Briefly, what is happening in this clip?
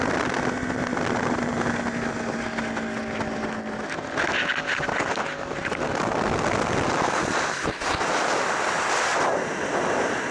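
Wind buffeting the microphone of a camera on a Honda VFR V4 motorcycle at road speed.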